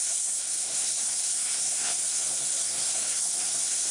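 Sliced onion and garlic sizzling steadily in hot oil in a nonstick frying pan while a silicone spatula stirs them.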